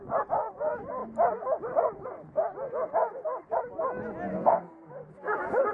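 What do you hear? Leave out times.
A team of harnessed sled dogs barking and yipping, many dogs at once in a dense, overlapping clamour.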